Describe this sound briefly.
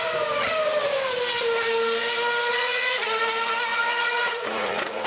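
2011 Formula 1 car's 2.4-litre naturally aspirated V8 running at high revs past the fence, its high-pitched note rising and falling as it works through the corners.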